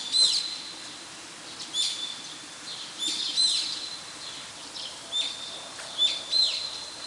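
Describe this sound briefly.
Small birds chirping.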